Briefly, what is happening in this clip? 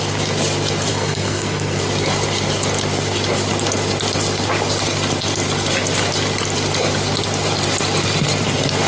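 Sheltie mother licking her newborn puppy clean: faint wet licking and smacking, with scattered small clicks over a steady low hum.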